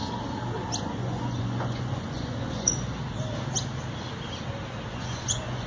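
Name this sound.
saffron finch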